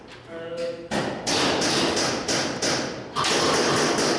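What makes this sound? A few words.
airsoft gun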